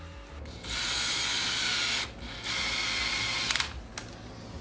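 Cordless drill-driver running screws in, in two spells of about a second each with a short pause between, a thin steady whine over the motor noise, ending with a few sharp clicks. The screws fasten the window motor to the new window regulator.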